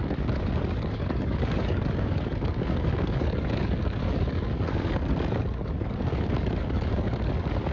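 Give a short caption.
Steady rush of wind and road noise from a car driving along at speed, heard from the passenger side of the car, with no breaks.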